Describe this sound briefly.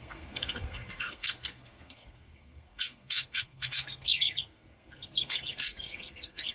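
Budgerigar chirping: quick runs of short, high chirps broken by brief pauses.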